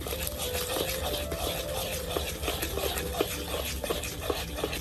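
Metal spatula scraping and tapping against a large iron wok as it stirs a bubbling, sizzling oily sauce. There are several quick strokes a second, each with a short metallic ring.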